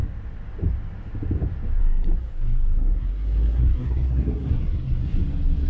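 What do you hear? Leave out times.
Heavy rain drumming on a car as heard from inside the cabin, with irregular low thuds.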